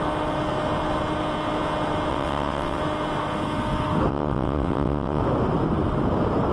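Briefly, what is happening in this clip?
Electric motor and propeller of a C1 Chaser 1200 mm flying wing in flight, close to the onboard camera: a steady humming drone with a whine of several tones.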